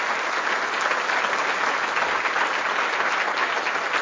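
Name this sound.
applause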